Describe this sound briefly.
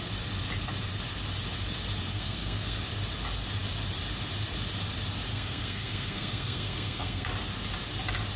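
Zucchini slices sizzling steadily on a hot ridged stovetop grill pan.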